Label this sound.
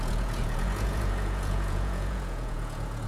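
car engine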